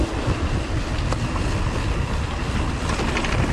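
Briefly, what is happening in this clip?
Wind rumbling on the microphone of a camera riding on an electric mountain bike, with tyre noise and scattered knocks and rattles from the trail.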